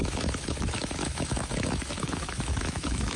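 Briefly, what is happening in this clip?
Heavy rain falling, with countless drops striking close to the microphone as a dense, irregular run of ticks over a deep rumble.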